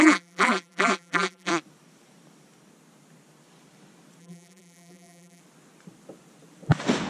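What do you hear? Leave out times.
Six loud quacks in a quick run, each shorter and closer to the next than the last, in the pattern of a hen mallard's descending call.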